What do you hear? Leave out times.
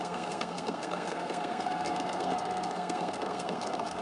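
Hayward TigerShark PM1612 robotic pool cleaner running at the waterline: a steady motor hum, with water churning and splashing out of its pump outlet.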